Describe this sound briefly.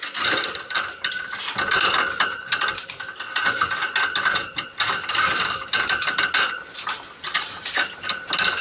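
Hardware on a light bar and its mount being handled and adjusted: bursts of rapid clicking, ratcheting and light rattling, with a few short pauses.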